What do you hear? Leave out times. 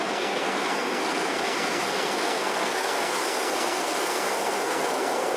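R62A subway train pulling into an underground station, with a steady loud rumble of wheels on rail.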